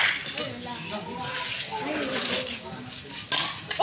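Badminton racket strokes on a shuttlecock during a rally: short, sharp cracks, the loudest about three and a half seconds in, with another near the start.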